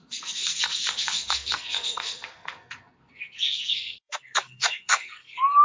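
Indian ringneck parakeet chattering in a rapid run of short, high chirps, then a few sharp clicks and a short rising squeak near the end.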